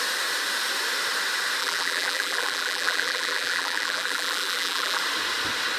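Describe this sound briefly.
A little water hitting hot oil and sugar caramelized golden, sizzling and steaming in a loud, steady hiss.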